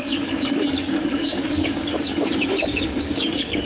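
Chickens calling in a farmyard: many short, high, falling chirps, several a second, over a steady low drone.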